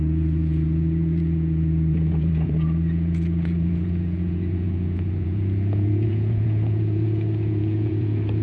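Jeep Cherokee XJ's engine running at low, fairly steady revs as it crawls over rocky ground. A single sharp knock comes near the end, and the engine then goes briefly quieter.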